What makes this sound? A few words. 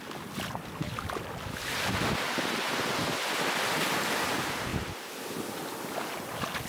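ocean waves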